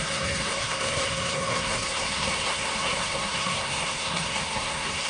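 Tap water running steadily into a stainless steel kitchen sink.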